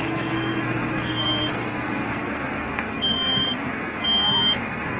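Smoke alarm inside the burning room sounding its high-pitched alarm beep: half-second beeps in groups of three with a longer pause between groups, the standard pattern that signals smoke or fire, over a steady rushing background.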